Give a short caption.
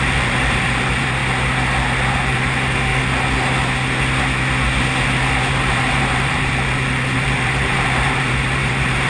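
ATV (quad bike) engine running at a steady speed while riding along a gravel trail.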